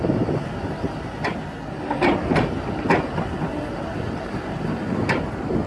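Komatsu PC200LC-8 excavator's six-cylinder turbo diesel engine running steadily, with about six sharp metal clanks scattered through it, the loudest about two and two and a half seconds in.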